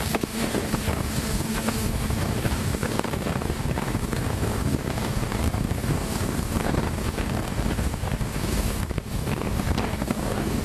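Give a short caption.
Multirotor drone's electric motors and propellers humming steadily, recorded by its onboard camera, with heavy wind buffeting the microphone in fast forward flight.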